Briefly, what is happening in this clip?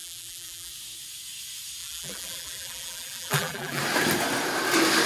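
Two Tamiya Mini 4WD Mach Frame cars racing on a plastic multi-lane track: the high whir of their small electric motors and a constant rattle and clatter of the cars against the track walls.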